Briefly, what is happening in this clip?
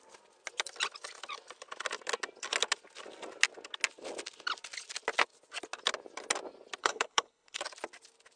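Concrete blocks being scraped and shoved into place under a wooden deck step. Crunching and rustling in dry leaves and bark mulch.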